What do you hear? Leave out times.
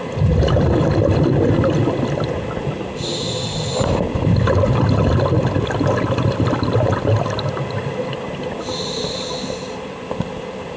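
Scuba diver breathing through a regulator underwater.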